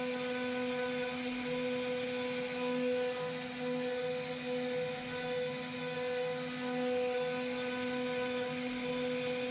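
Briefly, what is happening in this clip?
CNC router spindle running with a steady whine while its bit carves a relief pattern into a wooden panel, over the even hiss of the cut.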